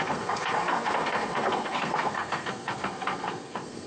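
A steel four-post server rack on casters being moved into place by hand, with irregular clicks, rattles and shuffling footsteps that die down near the end.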